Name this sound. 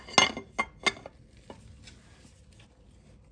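steel plate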